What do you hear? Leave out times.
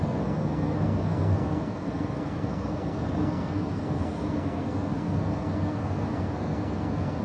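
A car driving along at steady speed, heard from inside the cabin: continuous engine and tyre rumble, with the engine note shifting a little now and then.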